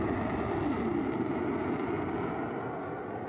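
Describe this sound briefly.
A U.S. Air Force Thunderbirds F-16 Fighting Falcon fighter jet flying past, its jet engine noise building quickly and dropping in pitch as it passes.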